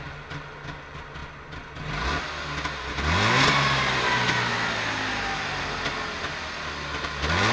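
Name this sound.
car engine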